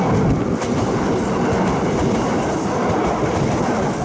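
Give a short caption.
Osaka Metro 66 series electric train running past at close range, with steady, loud rail noise from its wheels on the track.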